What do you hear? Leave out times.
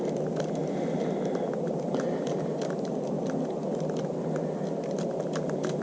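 Small irregular metal clicks of a screwdriver turning a long bolt out of a bath fan's housing, over a steady low background noise.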